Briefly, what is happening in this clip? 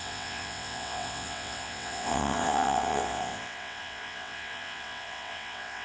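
Milling machine running with an end mill taking a sixteenth-of-an-inch cut across the face of a metal casting: a steady motor whine with cutting noise.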